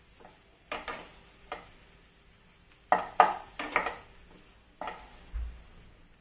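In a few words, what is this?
spoon stirring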